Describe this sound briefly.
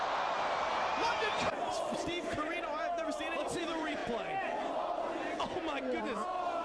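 Wrestling arena crowd cheering and shouting.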